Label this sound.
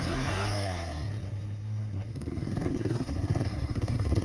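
ATV engine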